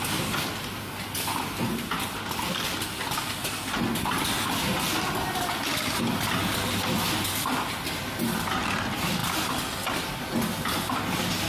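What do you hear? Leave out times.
Assembly-line clatter: conveyors and machinery running, with frequent irregular clicks and knocks of parts.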